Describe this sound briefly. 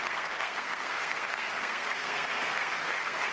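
Concert audience applauding, a dense, steady clapping that holds at the same level throughout.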